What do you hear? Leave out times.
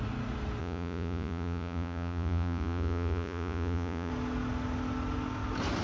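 McNeilus front-loader garbage truck's diesel engine running, revving up to drive the hydraulics as the forks raise a dumpster over the cab and lower it again. Several loud metal bangs come from the dumpster as it is emptied.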